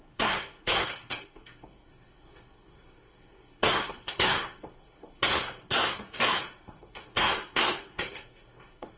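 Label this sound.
airgun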